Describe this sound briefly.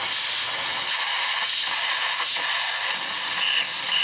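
Oxy-acetylene flame of a Lincoln Electric Port-A-Torch with its cutting attachment, burning with a steady hiss.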